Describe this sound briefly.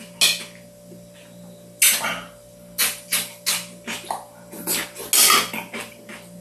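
Close-up eating sounds of a person having ramen noodles: wet chewing, small mouth and chopstick clicks, and several longer slurps of noodles and broth.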